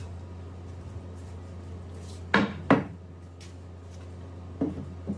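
Hard wooden knocks from a drawer and scrap boards being handled: two sharp knocks close together about two and a half seconds in, and two softer ones near the end, over a steady low hum.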